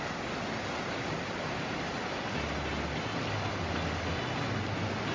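Waterfall's steady, loud rushing as white water pours down the rocks into a pool.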